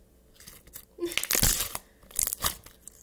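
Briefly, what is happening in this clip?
Thick, glossy pure-glue slime being pressed and folded by hand, giving sharp wet pops and clicks as its air pockets are squeezed. A few single pops are spaced apart.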